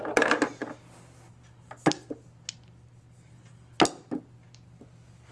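Mini tabletop pool cue striking the cue ball, then balls knocking together: a few sharp clicks, the loudest about four seconds in, after a short burst of handling noise at the start.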